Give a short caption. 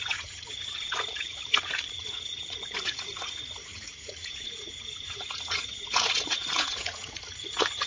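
Shallow water trickling over rock, with a crowded mass of small fish flapping and splashing in it: many short sharp splashes throughout.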